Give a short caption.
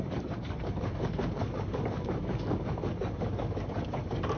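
Screencore XL Dual-Power jaw crusher running steadily under load. Its jaw crushes brick and concrete demolition rubble with continual cracking and knocking over the machine's steady hum.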